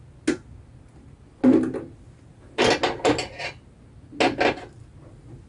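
Clicks and knocks from push-button switch units being pressed and handled on a desk. There is one click, then a louder knock about one and a half seconds in, then two quick clusters of clicks.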